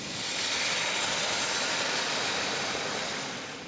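Coconut milk sizzling as it is poured into hot oil and fried chilli-shallot spice paste in a pan: a steady hiss that swells over the first second and dies away near the end.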